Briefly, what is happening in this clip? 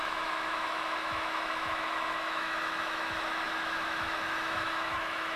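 Electric heat gun blowing steadily: a rushing stream of hot air over a constant motor hum, shrinking adhesive-lined heat-shrink tubing onto a crimped ring terminal.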